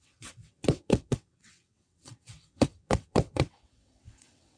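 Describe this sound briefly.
Hands patting and pressing freshly laid grass turf into the ground: two quick clusters of sharp taps with scattered softer ones between.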